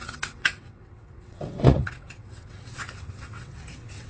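Scissors cutting through a cardboard tube: a few sharp snips in the first second, then a dull thump about two seconds in and light handling of the cardboard.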